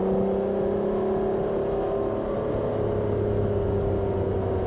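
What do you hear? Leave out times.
Motorcycle engine under way, its pitch climbing and dropping back several times as the rider shifts and eases off through the bends.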